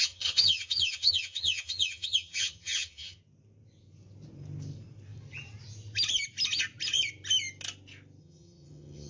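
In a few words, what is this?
myna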